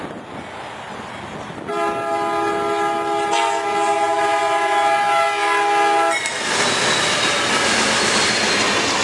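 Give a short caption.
Amtrak passenger train's locomotive horn.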